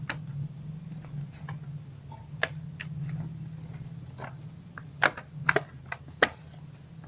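Sheets of craft paper being folded and creased by hand: faint rustling with scattered sharp clicks, a cluster of four louder ones a little after five seconds, over a low steady hum.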